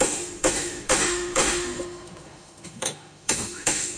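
Hammer blows on a steel chisel held against the rusty brake drum and axle of a Peugeot 403, each sharp metal strike leaving a short ringing tone. Four quick blows, a pause, then three more near the end.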